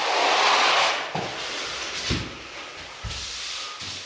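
Plastering trowel scraping across a freshly sponge-floated plaster wall, a long rasping sweep in the first second or so, followed by a few soft knocks.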